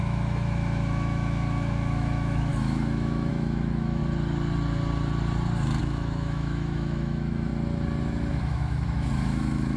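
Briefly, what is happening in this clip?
Mini excavator's Briggs & Stratton 420cc single-cylinder gas engine running steadily as the boom, arm and bucket are worked.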